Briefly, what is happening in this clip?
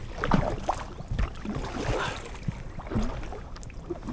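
Double-bladed kayak paddle strokes splashing in river water, one irregular splash after another as the paddler works hard against a strong current pulling toward a reservoir intake.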